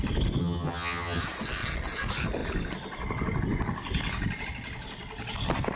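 Loud, uneven rumbling and scraping from a phone microphone being rubbed against bare skin and jostled in the wind, with scattered knocks.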